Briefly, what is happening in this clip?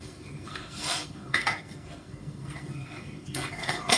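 A handful of short, sharp clinks and knocks from hand tools and wheel parts being handled on a workbench while a wheel is taken off an Arrma Kraton 6S RC car's front hub.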